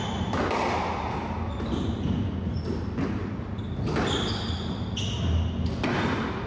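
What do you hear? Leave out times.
A squash rally.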